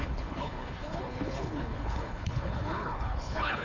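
Voices calling out across an outdoor football pitch during play, with one sharp knock, like a ball being struck, about two and a half seconds in.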